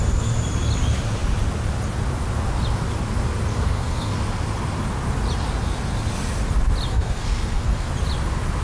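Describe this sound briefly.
Outdoor ambience: a steady low rumble on the microphone.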